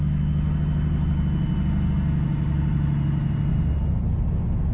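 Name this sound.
truck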